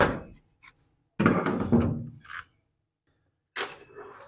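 Chainsaw guide bar and chain being worked off the powerhead by hand: three short bouts of knocking and scraping.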